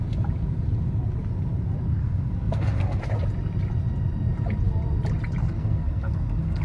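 Water splashing and sloshing as macaques move through shallow muddy water, in two short bursts, about two and a half seconds in and again near the end, over a steady low rumble.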